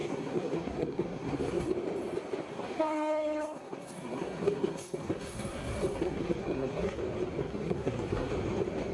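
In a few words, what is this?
train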